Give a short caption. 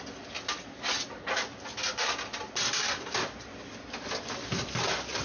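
Plastic printer housing being unclipped and lifted off an Epson L120's mechanism: a run of irregular sharp clicks, snaps and knocks.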